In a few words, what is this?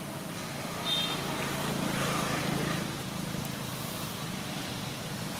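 background rumble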